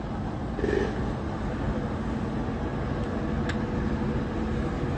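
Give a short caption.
A 20-ton air-cooled process chiller running: a steady compressor hum under an even rush of air from the condenser fans.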